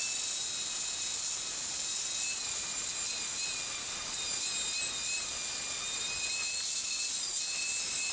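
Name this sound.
angle grinder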